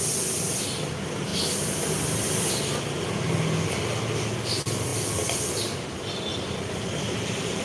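A knife slicing a green vegetable into thin strips on a wooden chopping board, with a few sharp knocks of the blade against the board, over a low steady hum. Three hisses of about a second each stand out above it, the loudest sounds here, from a source that cannot be made out.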